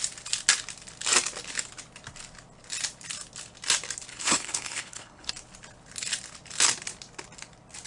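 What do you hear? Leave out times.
Crinkling and rustling of plastic packaging being handled, in short irregular bursts.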